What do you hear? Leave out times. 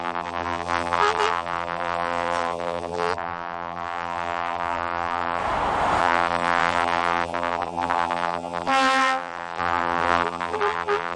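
Lorries and cars passing on a busy dual carriageway.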